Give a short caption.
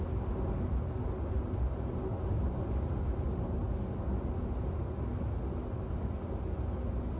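Car driving at freeway speed: steady, loud road noise from the tyres and engine, with no change in pace.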